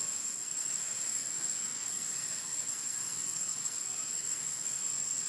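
Insects droning steadily in the trees, one constant high-pitched shrill tone over a soft hiss.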